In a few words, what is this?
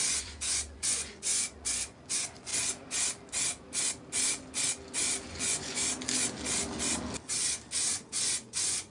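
spray paint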